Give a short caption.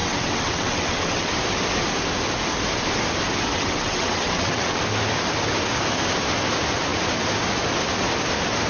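Niagara Falls: a steady, loud rush of falling water, an even wash of noise with no breaks.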